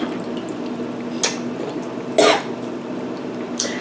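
A woman coughs once, short and sudden, a little over two seconds in, with a few faint mouth clicks before and after it over a steady low background hum.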